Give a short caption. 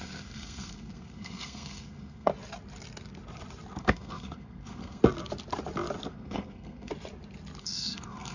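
Plastic bags and bubble wrap rustling and crinkling as parts are pulled out of a packed box, with a few sharp knocks as items are handled.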